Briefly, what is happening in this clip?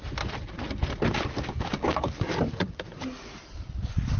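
Irregular plastic clicks and knocks as a Seat Leon Mk3's front bumper is pulled free of its clips and a wiring connector behind it is unplugged.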